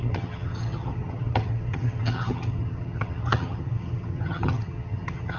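A spatula stirring and folding thick banana cake batter in a ceramic bowl: soft wet squishing with a light click of the spatula against the bowl about once a second, over a steady low hum.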